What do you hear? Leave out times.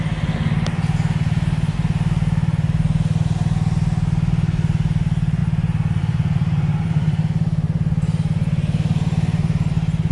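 Steady low engine hum heard from inside a car cabin in slow traffic.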